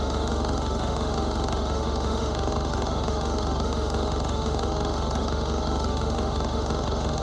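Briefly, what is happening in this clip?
Kubota compact tractor's diesel engine idling steadily at an even, unchanging speed.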